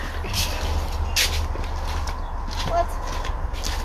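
Soft footsteps and the rustle of leafy garden plants being pushed through, as a few short scuffs over a low, steady rumble.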